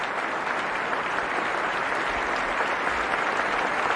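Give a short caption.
A large theatre audience applauding, a standing ovation that starts abruptly and holds steady and dense throughout.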